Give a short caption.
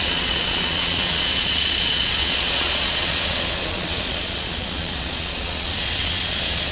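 Loud, steady hiss of steam from the JA-class steam locomotive JA1271.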